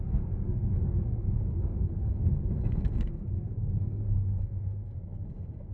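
Car engine and road noise heard from inside the cabin while driving: a steady low rumble that eases off near the end as the car slows.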